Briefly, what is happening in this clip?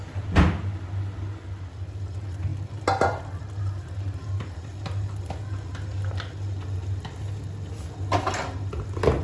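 A metal spatula stirring a thick vegetable curry in a kadhai, knocking and scraping against the pan at irregular intervals.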